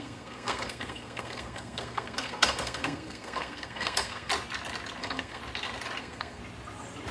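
A spoon stirring ice cubes and sliced fruit in a plastic pitcher of water: irregular clinks and clicks, the sharpest about two and a half seconds in.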